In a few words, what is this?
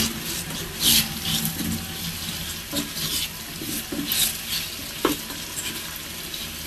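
frying food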